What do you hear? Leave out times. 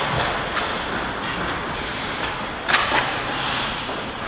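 Ice hockey play on a rink.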